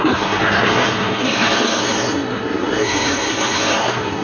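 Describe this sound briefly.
Handling noise from a phone being moved and covered: rustling with several sharp knocks.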